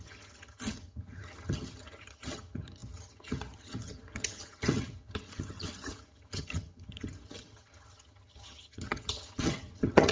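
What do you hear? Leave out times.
Hands squishing, pressing and stretching glossy slime mixed with clay and floam beads: a continuous run of irregular wet squelches, pops and crackles.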